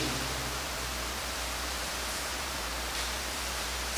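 Steady background hiss with a constant low hum, and a couple of faint rustles of paper sheets being handled.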